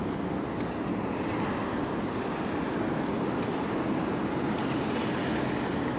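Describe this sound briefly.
Steady road traffic noise from cars on a busy multi-lane road, an even, unbroken rush without distinct passes or horns.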